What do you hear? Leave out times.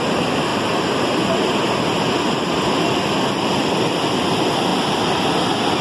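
Steady rush of river water flowing over shallow rapids.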